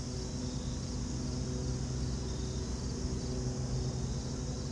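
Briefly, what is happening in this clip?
Chorus of crickets and other insects.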